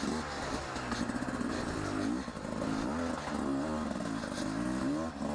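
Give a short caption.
2023 Beta RR300 two-stroke enduro dirt bike engine revving up and down over and over.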